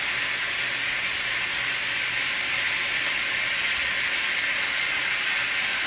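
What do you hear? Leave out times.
Chicken thighs sizzling steadily on a hot electric grill plate. Now and then the metal tongs click sharply against the meat and grill as the pieces are turned.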